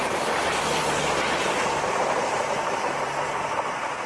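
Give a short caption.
An EMD GT42ACL diesel-electric locomotive and its LHB passenger coaches passing at speed.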